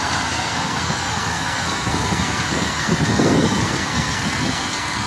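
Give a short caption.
Diesel engines of a sugarcane-laden Tata truck and a backhoe loader running together while the backhoe pushes the truck from behind across soft field soil.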